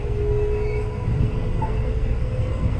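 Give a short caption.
Keio 8000 series train's Hitachi IGBT-VVVF inverter and traction motors whining in a few steady tones that rise slowly in pitch as the train gathers speed. Under them is the steady rumble of wheels on rail, heard from inside the passenger car.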